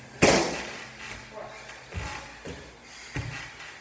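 Feet landing on a wooden plyo box during box step-ups: one loud thud about half a second in, then three lighter thumps in the second half.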